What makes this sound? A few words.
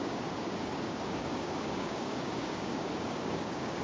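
floodwater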